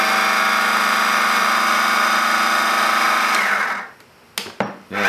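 12-volt electric car jack's motor running at a steady pitch, cutting off about three and a half seconds in. Two sharp clicks of the control buttons follow, then the motor starts up again to drive the jack back down.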